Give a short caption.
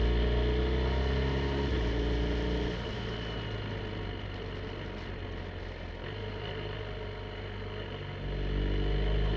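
BMW R1250 GSA's boxer-twin engine accelerating along a winding road, its note climbing in steps as it runs through the gears, in three spells.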